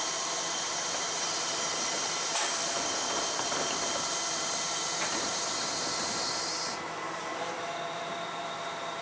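Iveco Acco rear-loader garbage truck at work: a loud, steady hiss that cuts off sharply about six and a half seconds in, over the truck's running engine and a steady whine, with a single knock about two and a half seconds in.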